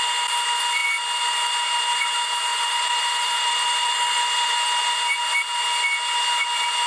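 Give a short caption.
Wood lathe running with a steady motor whine while a hand turning tool cuts a small spinning piece of wood with a hiss.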